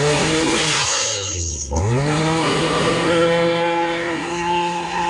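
Makita EM227 brush cutter's small petrol engine revved hard twice. It climbs quickly, falls back about one and a half seconds in, then climbs again and holds steady at full throttle, running smoothly, which the seller calls just right.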